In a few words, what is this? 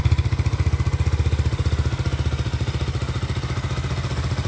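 motorcycle exhaust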